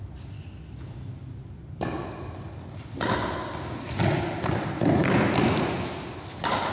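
Badminton rally: several sharp racket strikes on the shuttlecock about a second apart, starting about one and a half seconds in, each hit echoing in the large hall.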